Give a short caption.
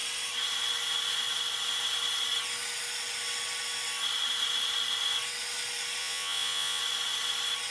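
Handheld hair dryer blowing steadily, a loud rushing of air.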